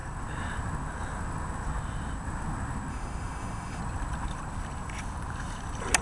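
Steady rumbling wind noise on the microphone, mixed with water sloshing at the bank around a common carp held in the shallow margin.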